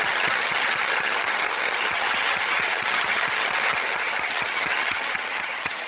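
Audience applauding, with sharp, evenly spaced claps standing out over it at about four a second.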